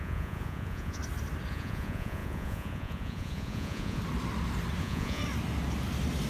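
Black-and-white cat meowing once, about four and a half seconds in, a begging meow for food, over a steady low rumble.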